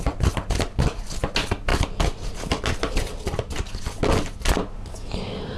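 A tarot deck shuffled by hand: a fast, irregular run of papery clicks and snaps from the cards.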